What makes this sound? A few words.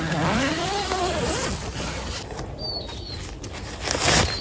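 zipper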